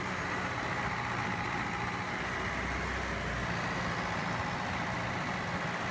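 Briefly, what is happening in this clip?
David Brown 1412 tractor's diesel engine running as the tractor is driven.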